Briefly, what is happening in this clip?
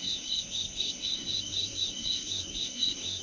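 Night chorus of crickets and other insects.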